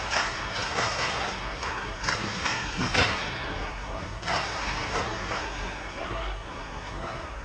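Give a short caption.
Ice hockey play in an indoor rink.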